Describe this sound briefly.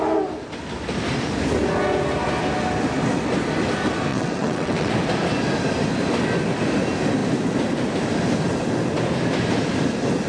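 A freight train of open-top hopper cars rolling past close by: a steady rumble of wheels on rail with a regular clatter of wheels over rail joints.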